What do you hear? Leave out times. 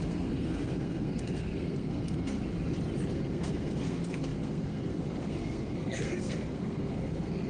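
Airliner cabin noise while taxiing: the jet engines run steadily, with loud rumble from the wheels rolling on the pavement and occasional knocks.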